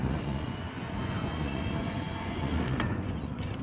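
Low rushing wind and rolling noise of a bicycle ride, picked up by a wireless lavalier mic hidden in a cap behind a furry windscreen. A faint, high, steady whine runs underneath.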